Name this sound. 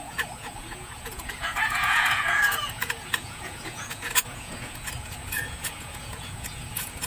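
rooster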